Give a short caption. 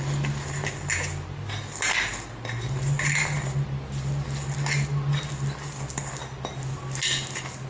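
Metal spoon stirring a thick oily paste in a ceramic bowl.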